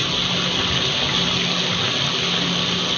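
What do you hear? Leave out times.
Pieces of half-cake dough deep-frying in hot oil, a steady sizzle and bubbling. A low pulsing hum runs underneath.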